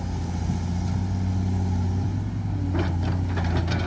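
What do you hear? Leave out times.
Excavator diesel engine running steadily.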